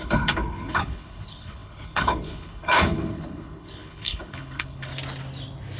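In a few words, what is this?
spray can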